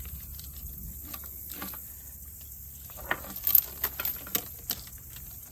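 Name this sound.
chain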